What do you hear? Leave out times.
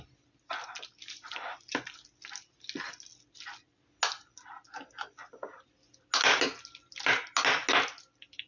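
A metal spoon mixing a wet tuna, crab stick and mayonnaise filling in a ceramic bowl: irregular squelches, scrapes and clinks of the spoon against the bowl.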